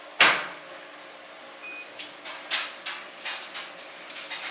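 Front-loading laundry machine's door shut with a thud, then one short beep and a run of light clicks as the buttons on its control panel are pressed.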